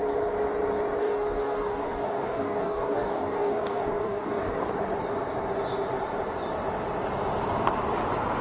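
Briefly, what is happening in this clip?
Super73 RX electric bike cruising on pavement: a steady whine over the hum of its fat tyres and wind noise.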